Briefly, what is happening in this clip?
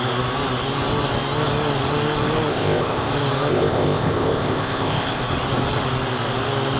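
Syma X8C quadcopter's electric motors and propellers whining steadily in flight, recorded close by its onboard camera; the pitch wavers slightly as the throttle shifts.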